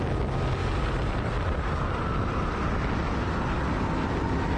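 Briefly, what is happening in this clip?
Racing kart engines running at speed on a circuit.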